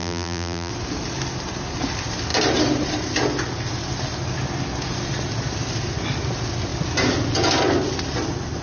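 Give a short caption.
Steady sizzling hiss of food on a hot gas grill.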